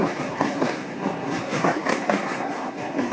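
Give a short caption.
Passenger railway carriage running along the track, heard from inside the car: a steady rumble and rattle of the running train, with passengers' voices mixed in.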